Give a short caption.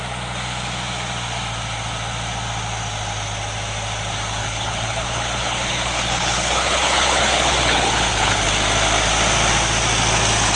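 Sonalika Tiger tractor's diesel engine running steadily under load in low-range fourth gear, pulling a Sicma rotavator whose blades churn the soil.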